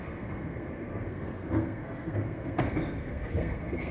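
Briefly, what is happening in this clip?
Subway escalator running upward, heard from on the steps.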